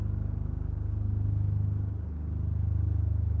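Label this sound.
vehicle engine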